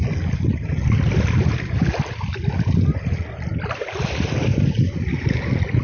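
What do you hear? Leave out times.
Wind buffeting the microphone with an uneven low rumble, over gentle sloshing of shallow sea water.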